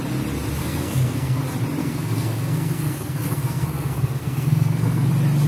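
A steady low mechanical hum, like a running engine, with no break or change.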